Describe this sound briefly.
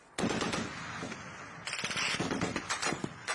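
Vehicle-mounted heavy machine gun firing repeated bursts of rapid shots, mostly short.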